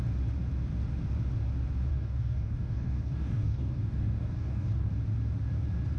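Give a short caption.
Boeing 737-800 heard from inside the cabin during its takeoff roll, its CFM56-7B engines at takeoff thrust. A loud, steady rumble has a thin, steady high whine over it.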